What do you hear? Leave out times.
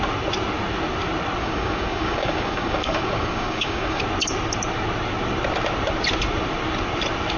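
Scattered light clicks and knocks of parts being handled and fitted on a Honda CR-V's valve cover, over a steady background hum.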